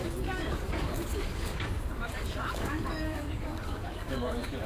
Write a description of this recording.
früher morgen, betrieb auf dem wöchentlichen biomarkt, stimmen, fahrradständer, tütenknistern aus- und einladen von waren, soundmap nrw - social ambiences - sound in public spaces - in & outdoor nearfield recordings